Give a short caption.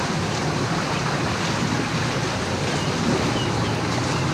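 Range Rover L405 driving through muddy water on a woodland track and a flooded lane: a steady rush of water, with brief breaks where the footage cuts.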